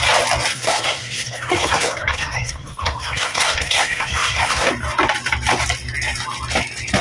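Plastic shipping bag rustling and crinkling, with some tearing, as the parcel is handled and opened by hand.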